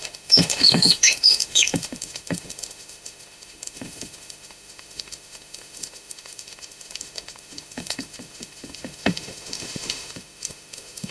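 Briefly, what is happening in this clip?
Least weasel kits feeding on raw meat from a plastic tray: scattered soft clicks, smacking and scrabbling.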